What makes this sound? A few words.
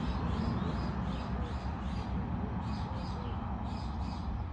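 birds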